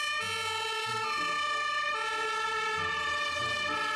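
German fire engine's two-tone siren (Martinshorn), alternating between a lower and a higher chord about once a second.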